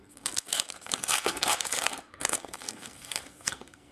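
Foil wrapper of a trading card pack being torn open and crinkled by hand: a dense crackling, loudest about a second or two in, thinning to scattered crinkles near the end.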